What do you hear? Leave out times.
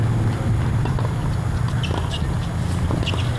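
Scattered sharp knocks of tennis balls bouncing and being struck on a hard court, with footsteps and a few short high shoe squeaks, over a steady low rumble.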